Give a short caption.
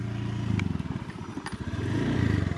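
Honda Scoopy scooter's small single-cylinder engine running as it rides along, its pitch rising and falling again and again as the throttle is eased on and off.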